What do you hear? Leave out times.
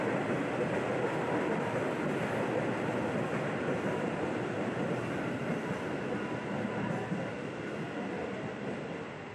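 KRL Commuter Line electric multiple-unit train running past close by on the rails.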